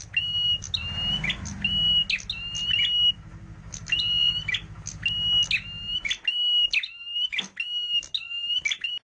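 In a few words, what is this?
tailorbird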